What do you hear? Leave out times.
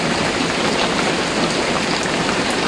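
Steady rain falling, an even hiss throughout, with a couple of sharp ticks.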